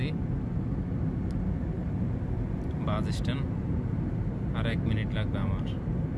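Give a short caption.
Steady low rumble of a car's engine and tyres heard inside the moving car's cabin, with a voice coming and going over it.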